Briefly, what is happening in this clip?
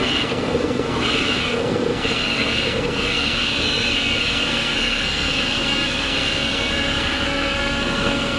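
Nissan Maxima's 3.5-litre VQ V6 idling while its power steering pump whines high and steadily.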